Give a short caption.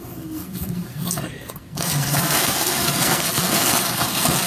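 Handling and rustling of packaging as a cardboard mystery box is opened and an item is unpacked.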